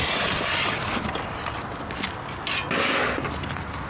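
A shovel scraping and chunks of hardened sodium silicate sand crumbling and clattering as a casting mold is broken out of a wooden flask, with a sharp knock about three seconds in.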